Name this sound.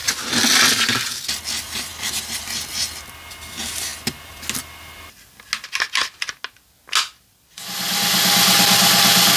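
belt sander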